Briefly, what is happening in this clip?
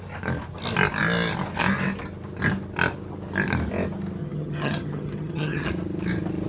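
A group of domestic pigs grunting and feeding at a trough, with irregular short grunts and snuffles.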